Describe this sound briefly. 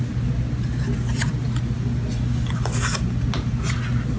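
Handling sounds of a new iPhone 12 and its cardboard box: scattered light clicks and taps.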